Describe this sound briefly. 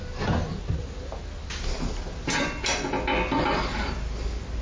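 Metal knocks, clicks and scrapes of rusty reel lawn mower parts being handled: the drive wheel lifted off and the small pinion gear pulled from its axle stub.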